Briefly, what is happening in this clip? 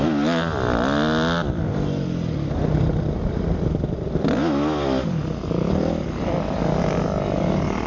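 Yamaha enduro motorcycle's engine heard from on board, riding off-road under load and revving up and down.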